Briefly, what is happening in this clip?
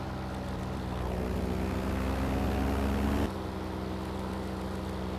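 Paramotor engine and propeller running in flight, a steady droning note whose pitch rises and falls briefly a few times with the throttle.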